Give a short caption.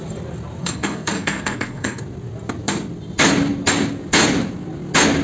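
Hammer blows on a Hyundai Santro's wheel hub assembly during a wheel bearing replacement: sharp metal-on-metal strikes in quick runs with short pauses, one run briefly ringing.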